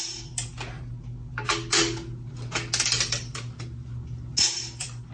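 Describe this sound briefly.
Torque wrench being pulled on cylinder head bolts: quick ratcheting strokes.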